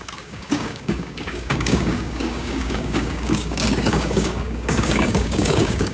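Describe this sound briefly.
Junk being rummaged through in a large plastic thrift-store bin: plastic-bagged items rustling and objects knocking together in irregular clatters, with shoppers' voices in the background.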